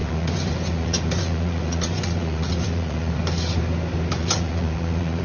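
Paneer cubes being tipped from a plate into a metal kadai of thick masala, with irregular sharp clinks and scrapes of the plate and spatula against the pan over a steady low hum.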